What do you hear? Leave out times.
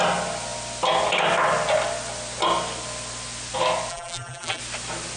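Sharp metallic clinks and light knocks, some ringing briefly, as pipe fittings are handled and threaded into the bungs of a steel propane-tank air receiver.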